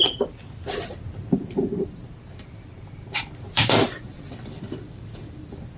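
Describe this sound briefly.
A thin fabric scarf rustling as it is handled, bunched and pressed into place, in short scattered bursts.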